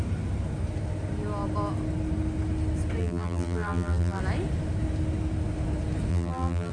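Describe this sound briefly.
Steady low drone of a moving bus's engine and road noise heard inside the passenger cabin.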